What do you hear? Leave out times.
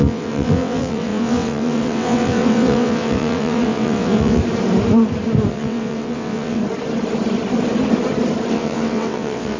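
Many honey bees buzzing at a hive entrance: a steady hum of wingbeats that carries throughout.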